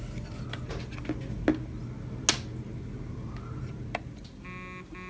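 Small clicks and taps of a USB cable being handled and plugged into a homemade charger's USB port inside a metal tin, over a low steady hum. Near the end, two short steady tones sound one after the other.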